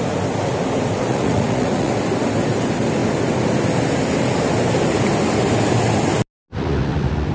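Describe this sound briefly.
Steady rushing of a waterfall.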